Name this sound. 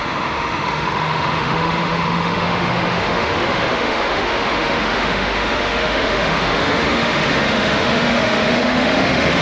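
truck engine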